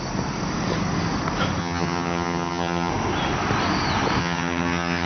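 Road traffic on a main road: a steady noise of passing vehicles, growing a little louder toward the end.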